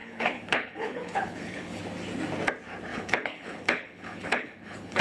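Kitchen knife slicing a red chilli on a plastic chopping board: a series of sharp taps as the blade comes down through the chilli onto the board, at an uneven pace of roughly one to two cuts a second.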